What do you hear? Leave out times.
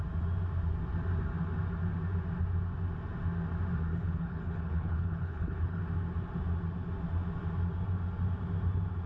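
Steady loud noise inside the cockpit of a Eurofighter Typhoon in low-level flight: its twin jet engines and the air rushing over the canopy.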